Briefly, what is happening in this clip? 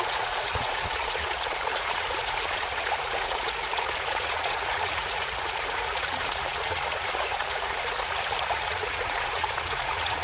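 Small shallow stream running over rocks, heard up close: a steady sound of water flowing and trickling.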